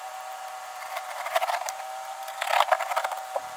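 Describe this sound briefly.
Carpet rustling and scraping as it is cut and worked loose along a glued-down edge.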